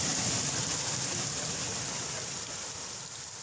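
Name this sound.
rain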